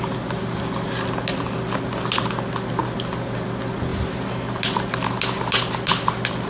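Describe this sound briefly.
A wooden craft stick stirring glue and shaving cream in a plastic cup.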